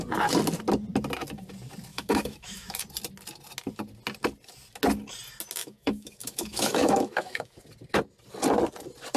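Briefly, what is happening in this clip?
Claw hammer blows and a pry bar levering pallet slats loose: many irregular sharp knocks of metal on wood and metallic clinks.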